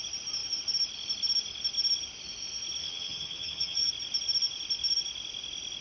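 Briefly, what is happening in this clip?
Insects trilling in a steady high-pitched chorus.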